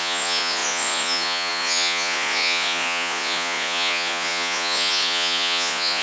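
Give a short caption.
Nature ambience.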